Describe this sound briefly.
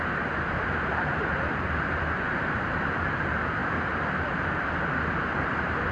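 Steady rush of a waterfall plunging into its pool, an even wash of falling water with no breaks.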